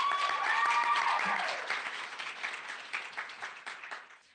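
A small group applauding, starting suddenly and fading away over about four seconds. A high whooping cheer rises over the first second and a half.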